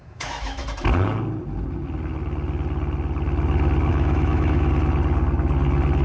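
Car engine heard at its exhaust: a brief rough start, catching with a sharp burst about half a second in, then settling into a steady, evenly pulsing idle.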